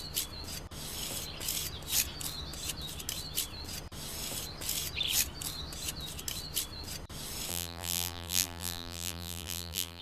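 A miniature hand trowel scrapes and smooths wet concrete in quick repeated rubbing strokes, a few a second, with faint bird chirps behind. It stops suddenly shortly before the end.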